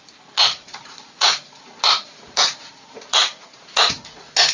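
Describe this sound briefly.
Hand staple gun fastening a wool carpet pad to the subfloor.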